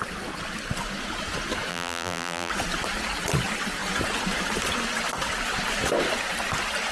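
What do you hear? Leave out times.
A small mountain stream trickling steadily over rocks, with irregular clicks of footsteps on a stony trail.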